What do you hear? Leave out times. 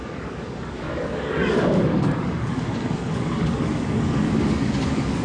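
Engine noise of an aerobatic airplane flying overhead.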